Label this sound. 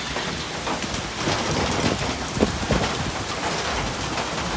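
rain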